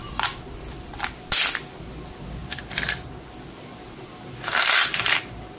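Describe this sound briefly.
Small clear plastic DeWalt screwdriver-bit box being handled.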